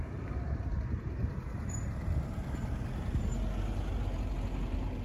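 A car's engine running as it drives up and stops alongside at the roadside, a steady low rumble.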